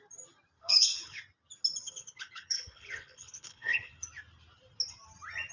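Mixed cage birds in an aviary chirping and calling: a busy run of short high chirps with one loud call about half a second in.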